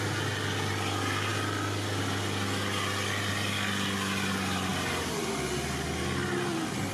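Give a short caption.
UAZ off-roader's engine running at steady revs while driving off-road.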